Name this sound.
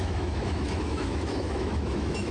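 freight train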